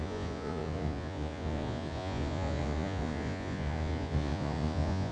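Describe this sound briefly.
Sea waves washing and breaking against a rocky shore, a continuous surf noise, with wind buffeting the microphone.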